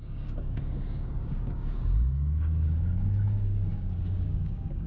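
Nissan 370Z Nismo's V6 engine heard from inside the cabin as the car pulls away in first gear; the engine note grows louder and rises a little about two seconds in, then holds steady.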